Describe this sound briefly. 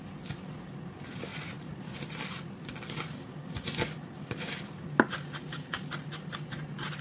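Knife chopping food on a cutting board: scattered sharp knocks.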